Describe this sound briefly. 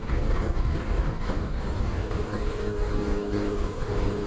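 Kawasaki inline-four motorcycle engine running under way, its pitch rising and falling gently as engine speed changes, over a heavy rush of wind and road noise.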